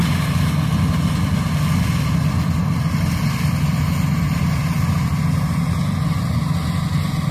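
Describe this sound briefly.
Massey Ferguson 860 combine harvester running steadily as it harvests soybeans: its diesel engine and machinery make a loud, continuous drone.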